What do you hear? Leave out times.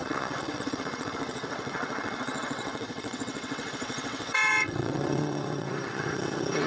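Motorcycle engine running under road and wind noise.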